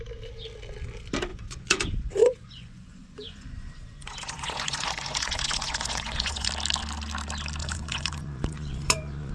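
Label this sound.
water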